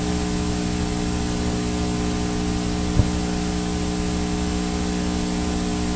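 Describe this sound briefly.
Steady electrical mains hum from the sewer inspection camera system.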